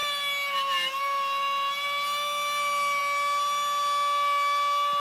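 Steady high whine of an electric woodworking power tool's motor. The pitch dips slightly about a second in, holds level, then jumps up sharply near the end.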